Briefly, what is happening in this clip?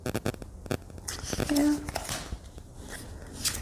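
Tarot cards being handled and flipped one at a time.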